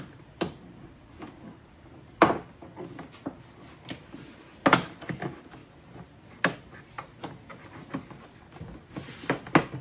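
Irregular sharp knocks and clicks from a plastic interior trim panel on a Toyota RAV4's rear hatch being pressed and tapped into place.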